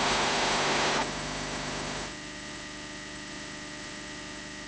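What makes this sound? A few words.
electrical hum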